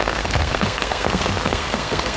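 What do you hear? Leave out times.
Steady rain falling, with many individual drops landing close by as sharp little taps over the continuous hiss.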